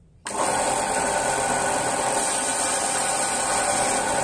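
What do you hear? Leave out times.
Ryobi 4 x 36 inch belt sander with a 120-grit belt running loud and steady.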